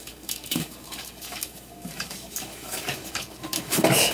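Puppies scuffling about at play: many light, irregular clicks and taps of paws and claws, with a louder scuff about four seconds in.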